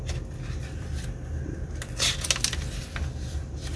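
Paper pages of a hand-bound journal being turned by hand. About two seconds in there is a soft paper rustle with a few light clicks, over a low steady hum.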